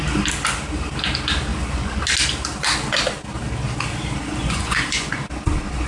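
Thin plastic water bottle crinkling and crackling while being drunk from and handled: a run of sharp, irregular crackles, the loudest about two to two and a half seconds in.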